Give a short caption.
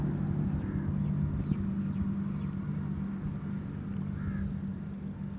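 A steady low machine hum.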